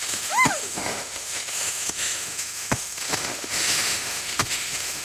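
A hand digging tool scraping and chopping into dry soil, roots and leaf litter, with a sharp knock every second or two. A short call that rises then falls comes about half a second in.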